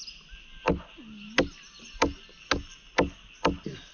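A heavy knife chopping raw meat on a wooden plank: six sharp chops about half a second apart.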